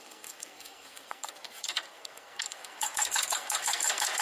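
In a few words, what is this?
mallet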